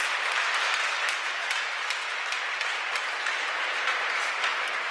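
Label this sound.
applause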